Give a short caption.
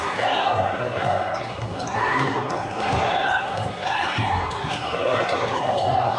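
Live basketball game sound in a gym: the ball bouncing on the hardwood court amid shouting voices of players and spectators, echoing through the large hall.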